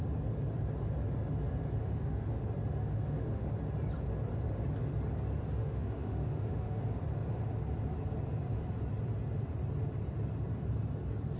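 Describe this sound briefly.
Steady cabin noise inside a climbing Bombardier CRJ-700 regional jet: its rear-mounted General Electric CF34 turbofans at climb power and the rush of air over the fuselage, an even low drone.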